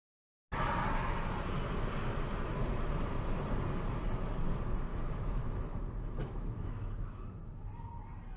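Car driving, heard from inside the cabin: a steady rumble of road and engine noise with tyre hiss. It sets in about half a second in and slowly fades as the car slows down.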